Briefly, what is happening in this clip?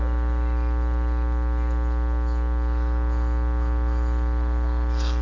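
Loud, steady electrical mains hum, a buzz with many evenly spaced overtones that does not change.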